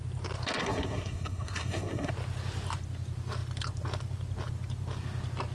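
Crunchy nacho tortilla chips being bitten and chewed, with one loud crunch about a second in, then steady crackly chewing and another bite near the end.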